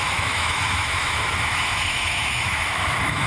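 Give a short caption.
Propeller jump plane's engine droning in the cabin.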